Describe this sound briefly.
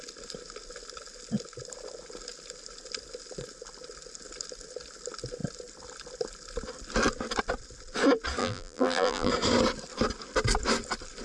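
Water gurgling and splashing.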